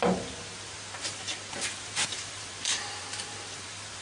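Handling noises from MDF jig boards on a bandsaw's cast-iron table: a solid knock just after the start as a board is set down against it, then a few light taps and a sharp click about three seconds in. A low steady hum runs underneath.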